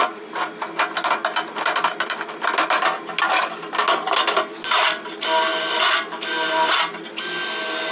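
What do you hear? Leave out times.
Cordless drill running in short runs and longer stretches against thin sheet metal, between sharp clicks and clanks of hand tools on the tin.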